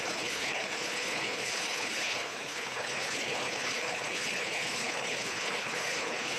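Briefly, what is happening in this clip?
Plastic blown-film extrusion machine running: a steady rushing hiss of blown air over a constant hum.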